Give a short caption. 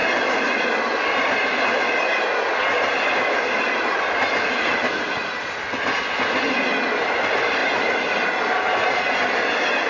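Passenger carriages of a train rolling past close by, their wheels clattering over the rail joints with a steady high metallic squeal from wheels on rail.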